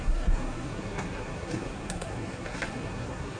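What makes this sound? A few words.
computer mouse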